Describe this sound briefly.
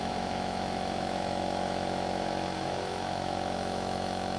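Air compressor running steadily to feed a gravity-feed paint spray gun, with the even hiss of the gun spraying paint onto a steel railing.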